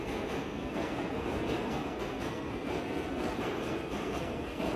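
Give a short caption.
R160 subway train pulling out of the station.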